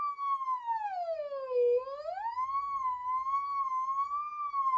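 A woman's voice doing a vocal siren on the 'ng' of 'sing' in the high register: one unbroken hummed glide that dips down, climbs back up, wavers near the top, then starts sliding down near the end.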